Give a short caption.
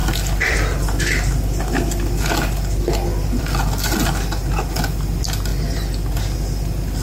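Budgerigar chicks and hen shifting about in a wooden nest box: faint, irregular light clicks and scratches of claws and beaks on the wood and wood shavings, coming in small clusters.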